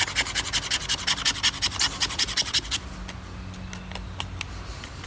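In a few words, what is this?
knife scraping wood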